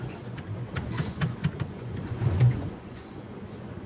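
Irregular clicks and taps of typing and clicking on a laptop keyboard, with a few soft low thumps; the clicking thins out after about three seconds.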